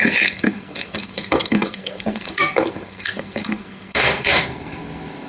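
Metal spoon stirring a thick, lumpy flour, milk and water mixture in a metal saucepan: a run of irregular scrapes and clinks against the pot, with two louder scrapes a little past the middle.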